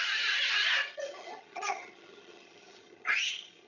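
Baby laughing in high-pitched squeals: one long burst at the start, a couple of short ones after it, and another sharp squeal near the end.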